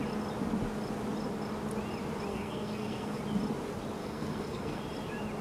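Honeybees buzzing on an open comb frame: a steady, even hum from many workers, with faint repeated high chirps over it.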